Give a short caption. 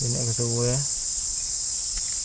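Steady, high-pitched chorus of insects droning without a break.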